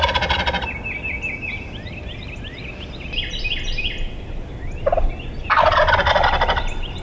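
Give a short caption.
Wild turkey gobblers gobbling several times, each gobble a short rattling burst.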